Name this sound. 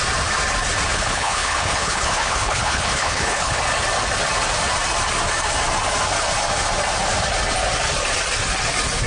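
engine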